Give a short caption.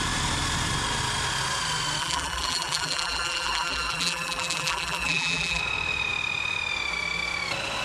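Corded electric hand drill boring into a turned wooden rod with a spade bit, its motor whining steadily.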